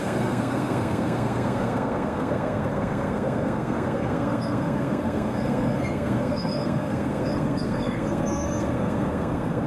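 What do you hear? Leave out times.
Freight train running past at close range: steady rumble of the locomotive and wagons on the rails.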